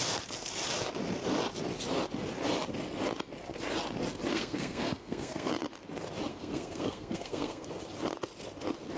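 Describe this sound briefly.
Soft, powdery freezer frost being bitten and chewed close to a clip-on microphone: a dense, continuous run of crunches and crackles.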